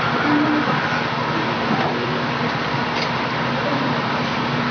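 Steady rushing background noise, with a couple of light clicks as metal tongs knock against a steel stock pot while boiled corn cobs are lifted out.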